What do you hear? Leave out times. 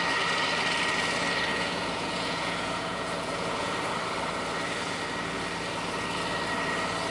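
Small ride-on road roller's engine running steadily as it rolls across turf, a continuous drone that swells a few times.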